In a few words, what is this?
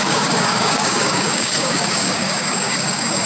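ambient noise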